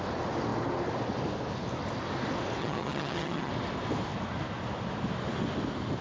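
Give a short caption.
Busy road traffic: a steady rumble of engines and tyres, with vehicles passing louder now and then.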